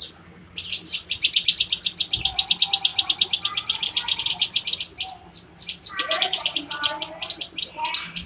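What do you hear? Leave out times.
Small songbirds chirping.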